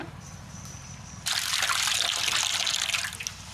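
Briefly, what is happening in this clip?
Rice being washed in an aluminium bowl.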